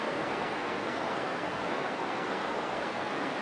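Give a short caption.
Steady, even rushing of flowing water, holding one level throughout.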